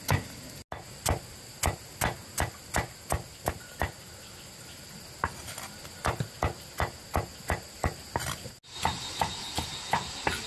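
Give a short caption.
Machete-style chopping knife striking cassava roots on a wooden board.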